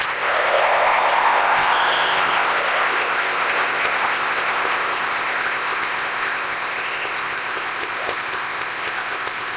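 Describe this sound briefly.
Large audience applauding.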